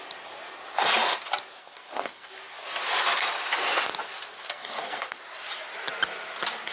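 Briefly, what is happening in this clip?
Handling noise from hands working around a CRT TV set.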